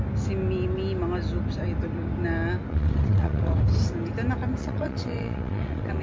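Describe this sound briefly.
A car's cabin road noise.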